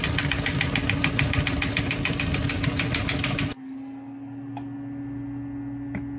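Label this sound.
flour duster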